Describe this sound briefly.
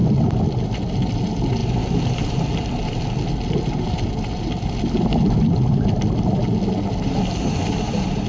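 Scuba diver's regulator breathing heard underwater: low bubbling rumbles from exhaled air.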